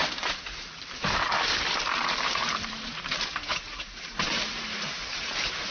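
Two sharp chopping strokes with a blade, about three seconds apart, each followed by the rustle of cut leaves moving.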